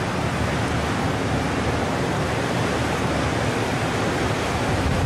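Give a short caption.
Steady rushing of churned water stirred up by a harbour tugboat's propeller wash in a ship lock, with a faint low hum underneath.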